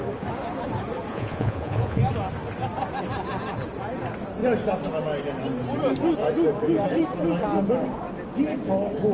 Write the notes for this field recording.
before the football match mainz 05 - hamburger sv, footbal fans of mainz 05, stadium commentator, the city, the country & me: october 16, 2010